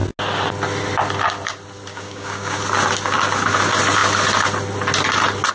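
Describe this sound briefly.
Plastic inner bag of chocolate cake mix crinkling and rustling as the dry powder is shaken out into a plastic mixing bowl, a quick irregular run of small crackles and clicks.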